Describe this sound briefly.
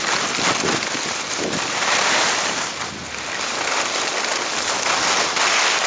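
Skis scraping and hissing over a hard, icy piste during a downhill run, the noise swelling and fading with each turn, with wind buffeting the microphone.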